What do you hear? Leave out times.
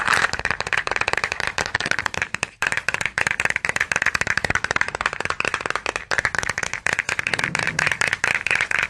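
Rapid, dense crackling clicks close to the microphone, an ASMR trigger that goes on with a couple of brief breaks.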